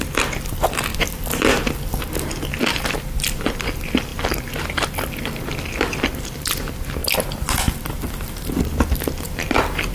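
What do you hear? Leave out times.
Close-miked chewing and biting of sauced chicken wings: wet mouth sounds broken by irregular sharp crunches and clicks, a handful much louder than the rest.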